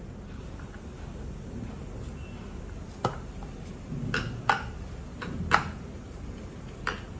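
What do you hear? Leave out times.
Kitchen handling sounds while a ball of roti dough is shaped by hand over a rolling board, over steady low background noise.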